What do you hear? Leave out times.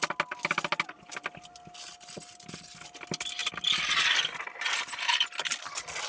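Jet ski on a wheeled dolly being rolled across a concrete garage floor, its casters rattling and clicking irregularly.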